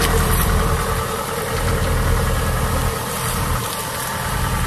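Kubota DC-60 combine harvester's diesel engine idling with a steady low hum, dipping in level a few times.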